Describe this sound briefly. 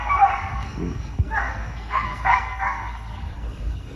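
Young foxhounds baying in chorus: overlapping long, pitched bawls in bursts.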